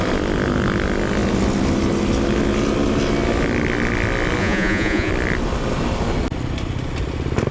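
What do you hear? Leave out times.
Kawasaki KLX300's single-cylinder four-stroke engine running under way, its pitch climbing and falling repeatedly as the bike is revved and shifted.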